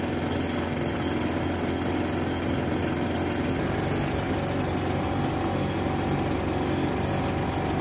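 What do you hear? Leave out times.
Stihl backpack leaf blower's two-stroke engine idling steadily during a five-minute idle run.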